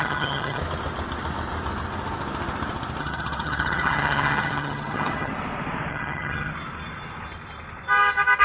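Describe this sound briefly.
Vehicle engine and road noise heard from inside the cab.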